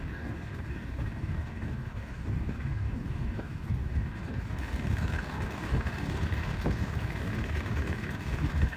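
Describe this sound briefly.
A small boat's motor running steadily at low cruising speed.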